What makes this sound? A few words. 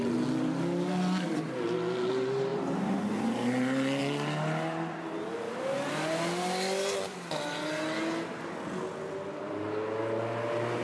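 sports car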